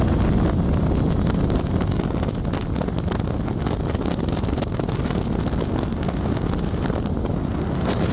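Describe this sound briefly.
Wind rushing over the microphone and road noise from a moving vehicle, a steady low rush.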